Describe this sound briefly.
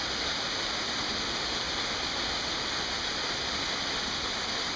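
Steady rush of a mountain stream and waterfalls pouring over rocks.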